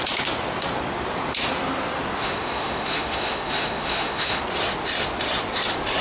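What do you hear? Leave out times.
A hand saw cutting a tree branch, heard faintly.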